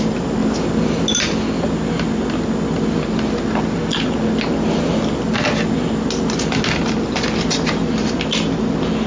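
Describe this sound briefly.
A person chewing pork chop, with scattered short clicks from mouth and food over a steady low room hum.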